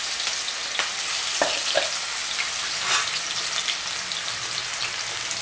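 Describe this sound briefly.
Hot oil sizzling steadily in a kadai as marinated cauliflower pakoda pieces deep-fry, with a few sharp clicks scattered through.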